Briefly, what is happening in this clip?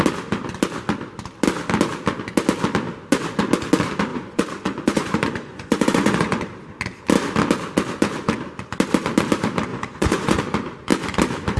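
Aerial fireworks shells bursting.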